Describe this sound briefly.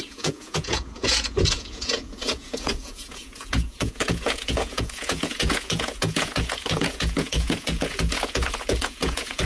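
Hand digging tools striking hard clay soil over and over in quick, steady blows, loosening and chipping the earth, with the character of the blows changing abruptly a few times.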